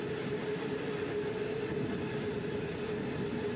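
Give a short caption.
Long freight train running at speed, heard from aboard: the steady rolling noise of the wagons on the rails, with a steady droning tone running through it.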